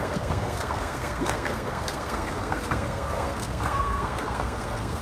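Pool water splashing and churning as swimmers holding kickboards practise the breaststroke kick, a steady wash of water noise.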